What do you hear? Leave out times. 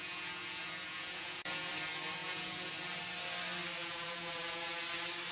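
Hexacopter's six propellers and motors humming steadily in hover, a dense stack of steady tones topped by a high whine.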